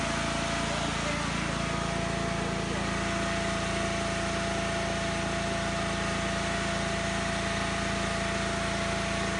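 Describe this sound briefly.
Engine of a Toro compact utility machine running steadily at a constant speed.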